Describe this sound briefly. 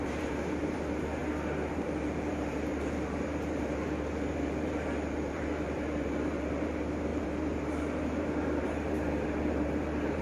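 Steady mechanical hum of a passenger train standing at a station platform, with one constant low tone.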